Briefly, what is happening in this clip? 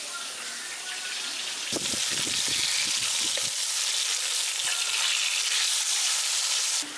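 Pieces of katla fish, rubbed with salt and turmeric, sizzling as they shallow-fry in hot mustard oil in a kadai.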